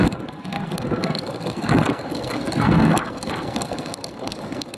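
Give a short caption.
Wind rushing over the microphone of a camera on a bicycle riding at about 19 mph, swelling and fading in gusts, with tyre and road noise beneath.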